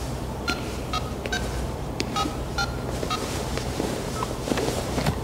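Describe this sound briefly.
Phone keypad beeping as a number is dialled: about seven short key tones in quick succession, after two sharp clicks.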